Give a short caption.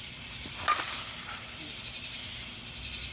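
A two-piece carbon composite slowpitch softball bat (the 2020 ONYX Ignite) hitting pitched softballs.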